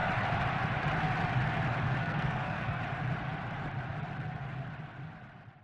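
Punk band's final distorted guitar and bass chord left ringing, fading steadily away to silence as the album ends.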